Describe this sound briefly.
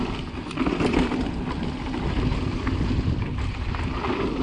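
Mountain bike ridden fast down a dirt trail: wind rushing over the camera microphone, tyres rolling over dirt and stones, and the bike knocking and rattling over bumps.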